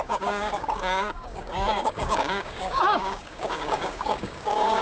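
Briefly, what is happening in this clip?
Water splashing around a man swimming among cormorants, with many short calls that waver quickly in pitch over it.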